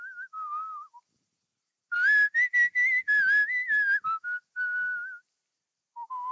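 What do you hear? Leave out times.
A man whistling a wavering tune in short phrases, with brief pauses between them.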